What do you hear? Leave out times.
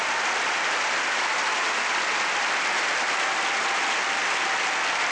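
Large theatre audience applauding steadily.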